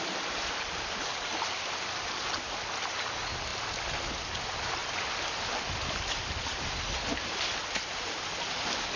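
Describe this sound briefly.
Steady, even rushing outdoor noise, like running water, with no distinct calls or events.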